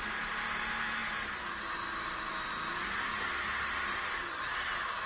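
Electric drill running steadily at full speed, boring a pocket hole into a wooden board with a collared pocket-hole bit through a clamped jig. The motor's whine dips briefly in pitch about four and a half seconds in as the bit loads up.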